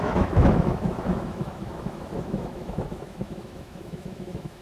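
A thunderclap breaks suddenly and rumbles away over a few seconds, over steady rainfall.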